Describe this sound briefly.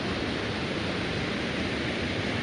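Waterfall rushing steadily, water pouring over rock into a pool.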